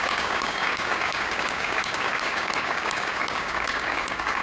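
Audience applauding, with loud, evenly spaced single claps, about three a second, from someone clapping right at the microphone; the applause tapers off near the end.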